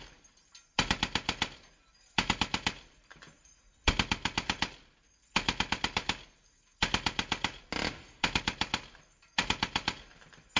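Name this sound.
machine gun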